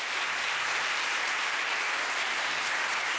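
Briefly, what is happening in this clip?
Audience applauding.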